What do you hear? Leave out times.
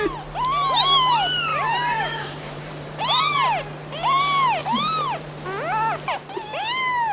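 Young Siamese kittens mewing over and over in thin, high calls that each rise and fall in pitch, sometimes two at once.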